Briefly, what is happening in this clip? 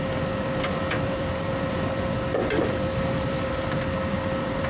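A few light clicks and taps of multimeter test leads and wires being handled.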